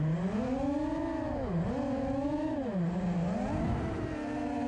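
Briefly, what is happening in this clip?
A 5-inch FPV racing quadcopter's brushless motors and propellers whining, heard from a GoPro mounted on the quad. The pitch swoops up and down over and over as the throttle is punched and cut during low acrobatic flying.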